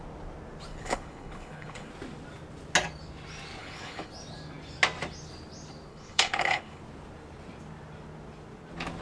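Camping gear being packed up: a few sharp knocks and clatters of equipment being handled, the loudest about six and a half seconds in, then rustling near the end. A bird chirps faintly in the middle.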